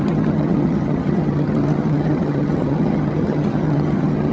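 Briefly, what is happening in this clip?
Steady engine and airframe rumble heard inside the cabin of an Airbus A320 taxiing on the ground after landing, its engines at idle.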